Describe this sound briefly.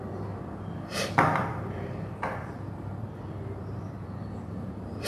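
Small craft items handled on a wooden table: a small paint bottle and a plastic LED bulb picked up and set down.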